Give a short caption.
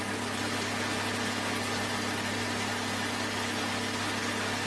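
Steady hiss with a low electrical hum and no other sound: the recording's background noise.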